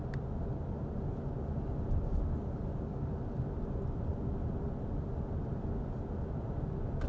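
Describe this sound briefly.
Steady low rumble of a car driving, road and engine noise heard from inside the cabin.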